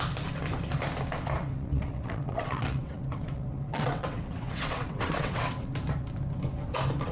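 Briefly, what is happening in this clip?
Cardboard trading-card hobby box being opened by hand and its packs of cards taken out and set down: a run of light rustles, scrapes and taps, with a few sharper knocks.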